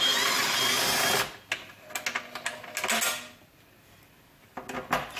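Cordless screwdriver whirring in a run of about a second and a half, then clicks and knocks of metal oven-door parts being handled, and the screwdriver starting again near the end.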